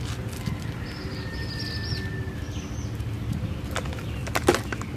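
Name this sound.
ambience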